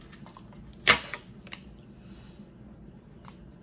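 Cooked crab leg shell cracking open: a small click right at the start, then one sharp, loud crack about half a second in, followed by a few faint clicks.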